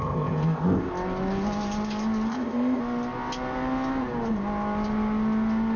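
Citroën Saxo Group N rally car's 1.6-litre four-cylinder engine heard from inside the cabin under hard acceleration. It climbs steadily in pitch, drops at an upshift about four seconds in, then pulls on. Scattered sharp ticks are heard throughout.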